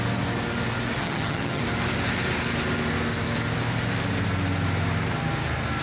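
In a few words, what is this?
engine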